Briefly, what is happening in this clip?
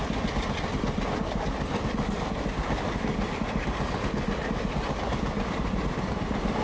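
Diesel-hauled Indian express train passing close at speed.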